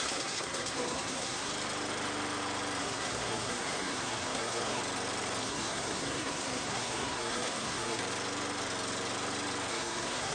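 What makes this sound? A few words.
lawn mower engine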